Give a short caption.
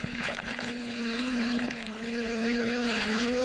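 Motocross dirt bike engine running hard under race throttle, close to the microphone, its pitch wavering up and down as the throttle opens and closes, with knocks from the bike hitting bumps.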